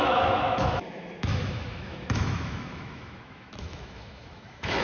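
Basketball bouncing on a wooden gym floor: a few separate bounces about a second apart, each ringing out in the large hall. A shout comes at the start.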